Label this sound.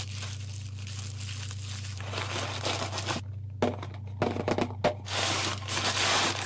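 packaging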